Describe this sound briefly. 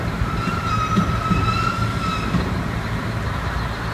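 Train brakes squealing.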